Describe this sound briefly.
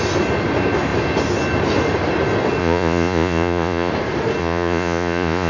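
Loaded freight-train flatcars rolling past at speed: a steady rumble of steel wheels on the rails with a rhythmic clickety-clack and a faint, steady high whine.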